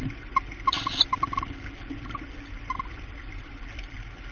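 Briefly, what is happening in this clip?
Tawny owls in a nest box making soft, short, high chirping calls in scattered clusters.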